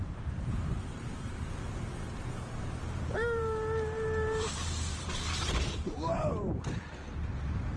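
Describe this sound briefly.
Wind buffeting the microphone, a loud low rumble throughout.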